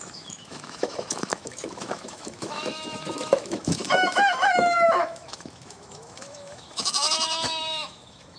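Zwartbles sheep bleating three times, about two and a half, three and a half and six and a half seconds in, the middle call wavering and the last one high. Scattered clicks and knocks run underneath.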